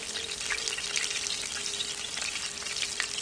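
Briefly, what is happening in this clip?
Panko-breaded haddock fillet sizzling and crackling as it shallow-fries in hot oil in a cast iron skillet.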